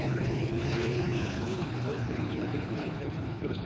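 A field of IMCA stock car V8 engines running together at pace speed as the pack circles the dirt oval before the start, a steady low drone.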